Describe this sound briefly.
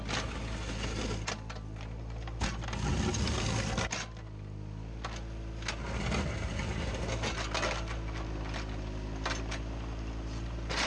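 Komatsu mini excavator's diesel engine running steadily under working load, with frequent sharp clanks and crunches as the steel bucket scrapes and drops gravel.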